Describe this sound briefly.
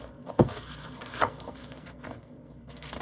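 Pages of a small paper notebook being flipped through and handled: a run of short, irregular rustles and soft taps.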